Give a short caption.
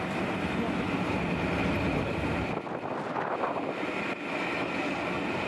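Locomotive-hauled passenger coaches running past close by at speed: a steady loud rush of wheels on rail.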